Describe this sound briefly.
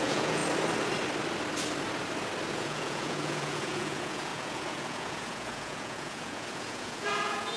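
Road traffic noise, a broad rumble and hiss that slowly fades away.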